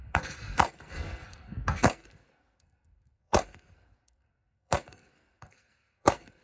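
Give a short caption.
Glock 19 9mm pistol fired semi-automatically: a quick string of several shots.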